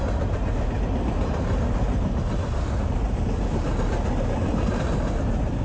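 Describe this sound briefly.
Empty trash-container freight cars rolling past close by: a steady rumble of steel wheels on rail, with light clacks here and there.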